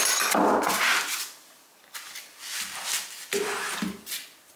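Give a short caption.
A cast-iron vise body is set down on its swivel base with a metal clunk that rings briefly.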